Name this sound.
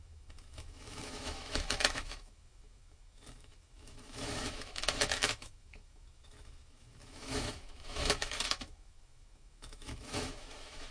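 kinetic sand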